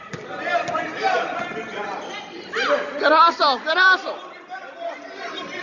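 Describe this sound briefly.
A basketball bouncing on a gym court amid many overlapping voices talking and calling out, echoing in a large gymnasium.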